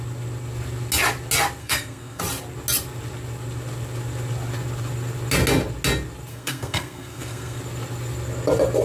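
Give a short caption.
Metal spatula scraping and clinking against an aluminium wok, stirring sliced banana heart, in irregular strokes over a steady low hum.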